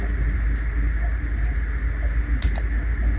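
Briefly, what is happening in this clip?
Small sharp clicks and ticks from the metal parts of a Rotring 800 mechanical pencil as it is turned and its nose section unscrewed: several separate louder clicks.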